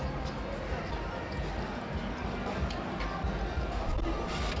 Soundscapes > Urban
Las Vegas Casino Slot Machines 2
Typical Las Vegas Casino Slot Machines sound.
slot-machine, slots